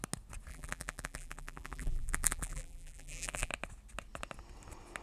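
Buttons of an Alexa Voice Remote Pro clicking in quick, irregular succession, several presses a second, as the remote is worked close to the microphone. The housing does not creak. A brief rustle of handling comes about one and a half seconds in.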